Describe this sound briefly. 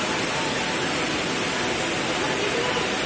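Floodwater rushing down a flooded street: a steady, even rush of water.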